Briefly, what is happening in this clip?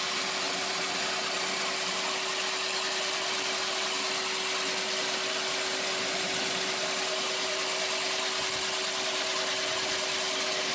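EDCO concrete floor grinder running steadily and loudly, with a constant whine over its grinding noise.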